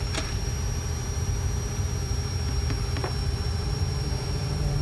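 Steady low drone of an aircraft's engines heard inside the cockpit, with a thin high whine over it. A few faint clicks and taps come near the start and about three seconds in.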